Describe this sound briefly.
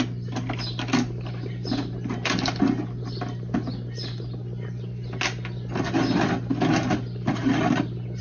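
Brastemp Eggo mini washing machine humming steadily while the load soaks in hot water.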